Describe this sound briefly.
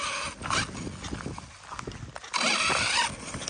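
Arrma Kraton 6S RC monster truck's brushless motor whining in repeated throttle bursts.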